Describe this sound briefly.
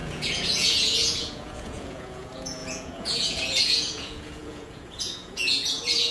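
A cage full of olive-backed sunbirds chirping.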